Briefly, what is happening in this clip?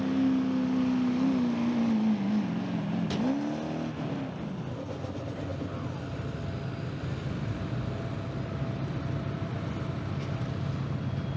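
Duramax turbodiesel V8 of a 2009 Chevy 2500 pickup pulling a 40,000-pound weighted sled at full throttle under heavy load.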